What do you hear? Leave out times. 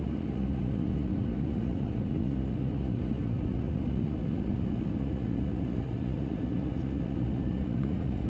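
Airliner cabin noise heard from a window seat on the approach: a loud, steady rumble of engines and airflow with a constant low hum.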